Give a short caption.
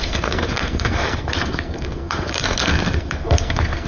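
Plastic food pouch crinkling and tearing as it is opened by hand, a run of sharp, irregular crackles.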